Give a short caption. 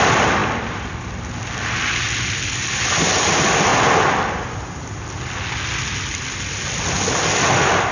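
Small sea waves breaking and washing over a pebble beach.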